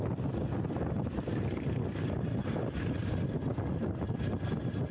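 Wind rushing over the microphone of a moving sport motorcycle, with its engine running underneath as a steady low noise.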